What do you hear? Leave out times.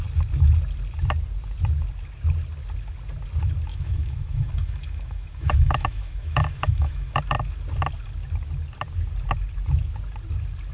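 Small aluminium boat rocking on sea water: a steady low rumble of water and wind on the microphone, with irregular light clicks and knocks coming in clusters.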